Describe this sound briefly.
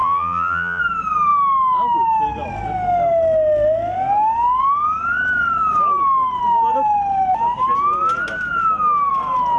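Ambulance siren wailing loudly.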